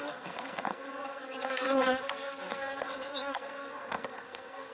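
Swarm of honeybees buzzing, a steady hum, with scattered sharp clicks and a louder swell about two seconds in.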